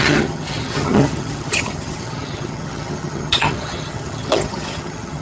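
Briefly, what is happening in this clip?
Close kissing: a few soft, short lip smacks and breaths, with the rustle of clothes and bedding as the two embrace, over a low room hiss.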